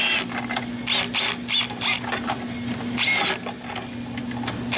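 Stainless worm-drive hose clamp being fitted around a loose exhaust heat shield to stop it rattling: its metal band scrapes and clicks against the shield in about eight short rasps, a few with a brief squeak.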